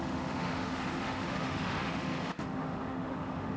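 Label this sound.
fire truck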